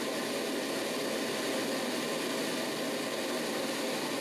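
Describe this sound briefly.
Propane gas torch firing into a forge.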